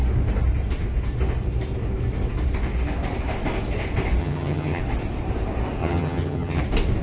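Passenger train coach running on the rails, heard from inside: a steady heavy low rumble of the carriage, with a few light ticks and one sharp click about six and a half seconds in.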